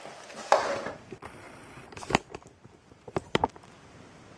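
Handling noises on a wooden floor: a rustle with a sharp knock under a second in, then a few light clicks and taps spread over the next couple of seconds.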